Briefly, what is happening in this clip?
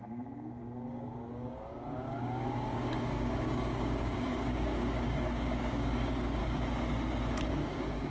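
Coleman 95.5% gas furnace's draft inducer motor switching on with a click.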